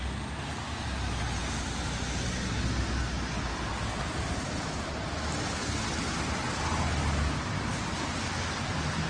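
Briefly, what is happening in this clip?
Steady hiss of rain.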